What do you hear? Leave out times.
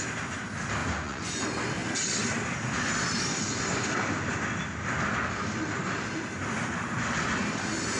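Loaded container flat wagons of a long freight train rolling past close by: a steady, loud rolling noise of steel wheels on rails, broken by repeated clacks from the passing wheelsets.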